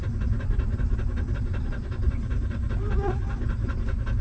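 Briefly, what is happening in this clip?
Mother dog panting steadily in quick, even breaths.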